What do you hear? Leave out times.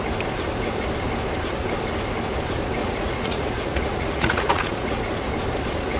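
Steady vehicle-like rumble.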